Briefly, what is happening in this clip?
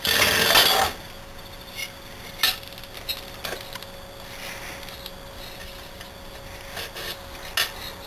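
Broken steel and aluminium parts of a Briggs & Stratton engine that threw its con rod, clinking and clattering as they are picked up, set down and knocked against the crankcase.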